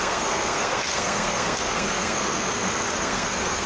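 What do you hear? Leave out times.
Steady high-pitched drone of insects.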